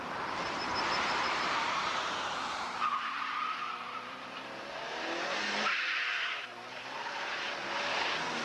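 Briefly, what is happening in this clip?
A car's tyres squealing and skidding on tarmac as it is driven hard through a cone slalom.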